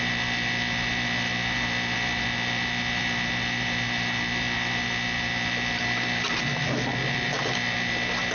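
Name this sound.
heat gun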